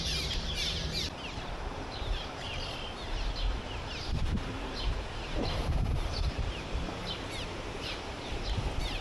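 Small birds chirping: many short, quick, falling chirps that repeat over a steady outdoor background hiss. A few low bumps come near the middle.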